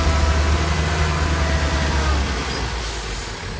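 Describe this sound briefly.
Heavy diesel engine of earthmoving equipment running steadily with a deep drone, its pitch drifting slightly.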